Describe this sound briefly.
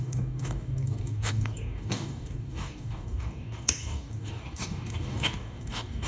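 Small white Pomeranian's claws clicking on a hard tiled floor as it trots about.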